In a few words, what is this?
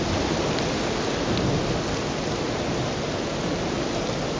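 rain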